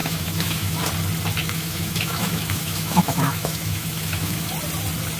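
Field snails sizzling in a stainless-steel pot, a steady frying hiss with scattered light clicks.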